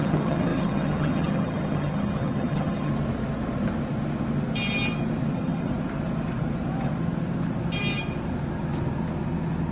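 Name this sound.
backhoe loader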